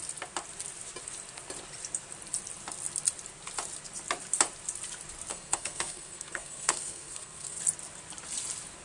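A bare hand squeezing and turning raw chicken pieces in a thick marinade paste in a steel bowl: soft, irregular wet squishes with short clicks scattered through.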